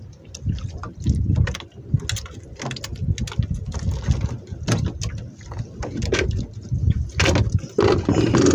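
Irregular clicks, knocks and rustling from hands working a freshly caught fish off a fishing line, getting louder and denser about seven and a half seconds in as a hand comes close to the microphone.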